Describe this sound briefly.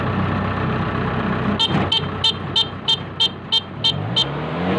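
Rice combine harvester engine running loud and steady, heard from the operator's seat.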